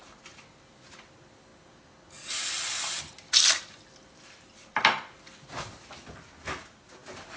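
Kitchen sounds: a tap runs briefly for about a second, followed by a sharp clack and a series of lighter knocks of kitchenware being handled.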